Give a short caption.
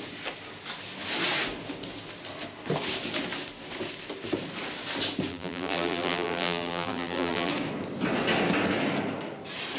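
Cardboard boxes scraping and rustling as they are dragged and lifted inside a steel dumpster, with irregular thumps and knocks.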